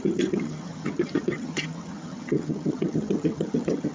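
Piston being tapped down through a ring compressor into a cylinder bore of a 350 short block with the end of a hammer handle: a run of short knocks, a few a second and unevenly spaced, pausing for about a second midway, with the sharpest knock near the end.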